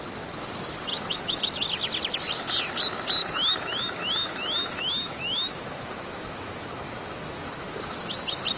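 A songbird singing two phrases: a long run of fast high trills that ends in a series of slurred rising notes, then about two seconds later a shorter trilled phrase.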